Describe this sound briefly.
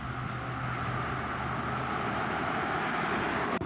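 Road traffic noise.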